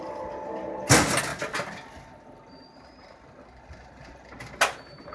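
GW-50 electric rebar bending machine humming steadily as its turntable bends a steel bar; the hum stops about a second in with a loud metallic clatter. Two more sharp metal clanks near the end as the bent bar is handled on the machine.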